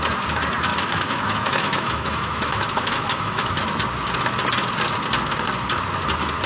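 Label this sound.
rain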